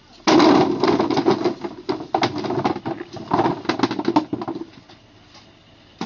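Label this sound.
goose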